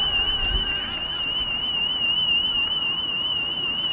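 Facility alarm sounding: one steady high-pitched tone with a fast warble, unbroken, over a low rumble.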